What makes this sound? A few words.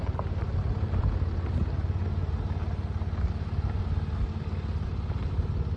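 SUV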